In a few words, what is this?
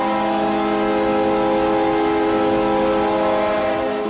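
goal horn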